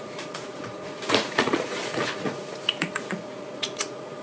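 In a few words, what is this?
parrot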